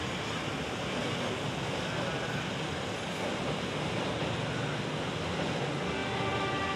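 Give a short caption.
Indonesian diesel-hauled passenger train departing.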